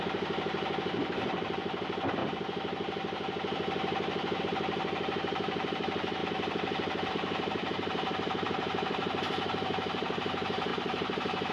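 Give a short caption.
Large belt-driven band sawmill running steadily as a log slab is fed through it.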